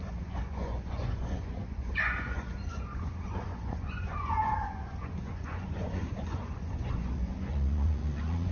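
American bully dogs play-fighting, with a sharp yelp about one and a half seconds in and a falling whine a couple of seconds later. A low steady hum comes in near the end.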